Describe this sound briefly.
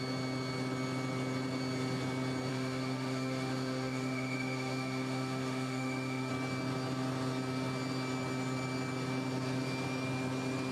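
Homemade turbocharger-based jet engine running loudly, a steady roar with a high turbine whine on top.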